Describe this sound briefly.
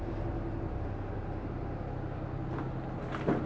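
Steady mechanical drone of a truck engine running, driving the hydraulics of an Amco Veba truck-mounted knuckle-boom crane as the boom folds down into its stowed position.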